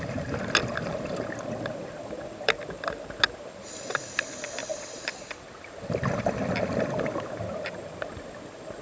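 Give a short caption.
Scuba diver breathing through a regulator underwater: a hiss on each inhalation.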